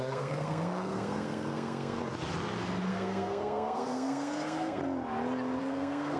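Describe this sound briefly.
Cars accelerating away one after another, engines revving hard.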